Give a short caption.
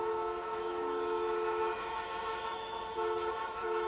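A long, steady horn blast of two or more tones sounding together.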